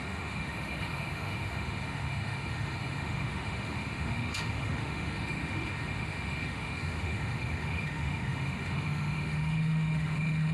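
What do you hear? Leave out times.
Freight train of covered grain hopper cars rolling slowly past, a steady low rumble with a couple of sharp knocks.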